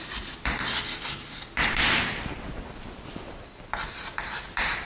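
Chalk writing on a blackboard: scattered short scratches and taps, with a sharper knock about one and a half seconds in.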